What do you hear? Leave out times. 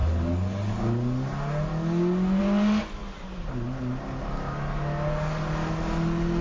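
2008 Mitsubishi Lancer ES's 2.0-litre 4B11 four-cylinder engine breathing through an Injen cold-air intake, heard from inside the cabin under hard acceleration. The engine note climbs in pitch toward about 5,000 rpm and drops sharply at each gear change, several pulls in a row, some climbing slowly and some quickly.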